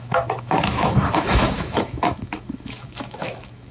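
Plastic packaging crinkling and rustling in hand, with a run of small clicks and knocks, quietening over the last second or so.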